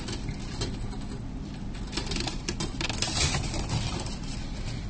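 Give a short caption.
Light, scattered clicks and scratchy rustling of thin wire being pulled from a bundle and handled between the fingers.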